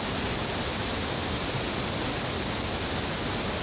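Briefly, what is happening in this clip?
River whitewater rushing steadily through rapids, close to the microphone.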